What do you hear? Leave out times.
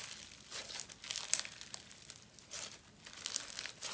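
Glittery brown slime being squished, folded and stretched by hand, giving irregular bursts of sticky slime noise as it is pressed and pulled apart, with quieter stretches between.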